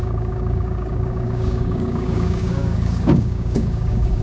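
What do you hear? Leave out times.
A boat's outboard motor running steadily under way.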